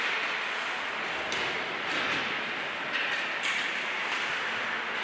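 Ice hockey game in play: a steady wash of skates scraping the ice and spectators' noise, with a few sharp clacks of sticks and puck.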